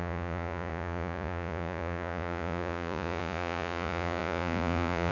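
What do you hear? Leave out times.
Highway traffic noise in stopped traffic: idling and slowly moving vehicle engines under a steady road rumble.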